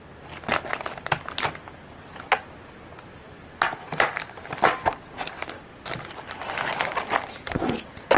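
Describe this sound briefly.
Sharp plastic clicks and knocks as AA batteries are fitted into the Logitech K400 wireless keyboard's battery compartment and the keyboard is handled, with bursts of crinkling from the plastic packaging film and paper around it.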